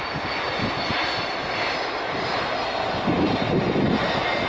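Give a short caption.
Boeing 747-400F jet engines running as the freighter rolls out along the runway after landing.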